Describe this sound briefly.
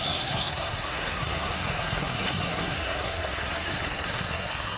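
The small engine of a self-propelled walk-behind wheat reaper runs steadily while the machine travels.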